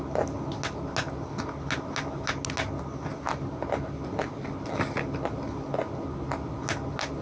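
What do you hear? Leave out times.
Close-miked chewing of white blackboard chalk.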